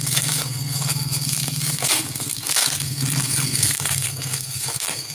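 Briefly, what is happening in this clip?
Black plastic and packing-tape wrapping being torn open and crinkled by hand: a string of crackles.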